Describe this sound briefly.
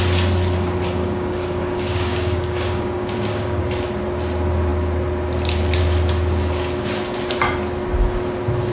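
Frosting being loaded into a plastic piping bag: a utensil scrapes and clinks against a glass mixing bowl, and the bag rustles, in irregular short strokes over a steady hum.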